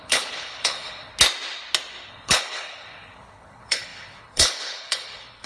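Repeated sharp metal-on-metal blows, about every half second with a short pause midway and a quick double blow near the end. A new bearing is being driven onto the Renault Duster 4x4 transfer-case intermediate shaft, struck through the old bearing so the force bears on the inner race.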